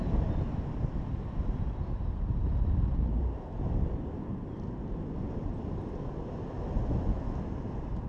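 Wind rushing over the microphone of a camera carried by a paraglider in flight: a steady, low rumbling wind noise that dips briefly about three and a half seconds in.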